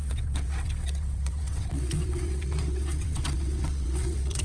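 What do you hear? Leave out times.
Plastic snack trays in card sleeves clicking and crinkling as they are handled and stood upright against one another on a refrigerator shelf, over a steady low hum.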